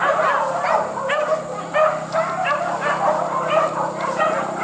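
A pack of hunting dogs barking and yelping over one another without a break, baying at a wild boar that has turned to fight them.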